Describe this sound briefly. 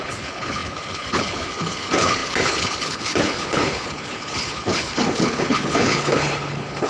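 Passenger carriages of a departing electric-hauled train rolling slowly past, their wheels knocking over rail joints in a steady, uneven clickety-clack, with a faint thin high tone from the wheels underneath.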